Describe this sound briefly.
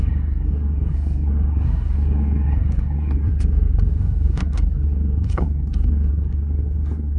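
Steady low hum of a car engine idling, heard from inside the cabin, with a few small clicks over it.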